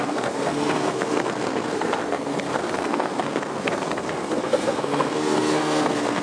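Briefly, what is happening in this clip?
Yamaha V6 150 two-stroke outboard running at speed, its steady tone coming and going at times over the rush of the churning wake and wind buffeting the microphone.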